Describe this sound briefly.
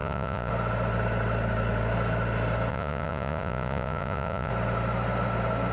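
Heavy diesel engines of a Tata tipper truck and a JCB backhoe loader running, with a few light clicks.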